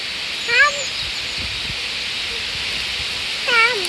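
A toddler's short, high, wavering "beee" call imitating a sheep's bleat, given twice: once about a second in and again near the end.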